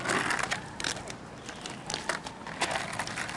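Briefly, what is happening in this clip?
Indistinct voices talking, with scattered clicks and handling knocks.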